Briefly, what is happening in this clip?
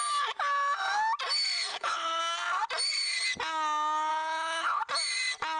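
Domestic donkey braying at passers-by, as a guard animal would.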